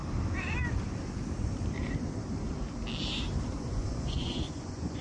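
A small black cat meowing: one short call a little under a second in, followed by a few brief, fainter sounds.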